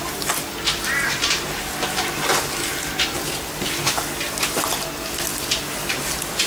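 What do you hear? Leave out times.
Stiff slime being stretched, squeezed and torn apart by hand, giving off irregular sharp clicks and pops as air pockets burst.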